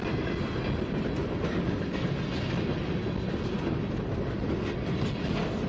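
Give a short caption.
Norfolk Southern freight train's cars rolling past close at speed.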